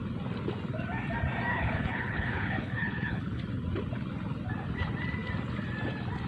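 A rooster crowing, faint and distant, twice: once about a second in and again near the end. A steady low rumble runs underneath.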